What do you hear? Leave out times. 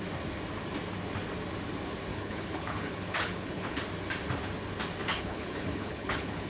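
Indesit IDC8T3 condenser tumble dryer running mid-cycle: a steady low hum and rumble from the turning drum and fan.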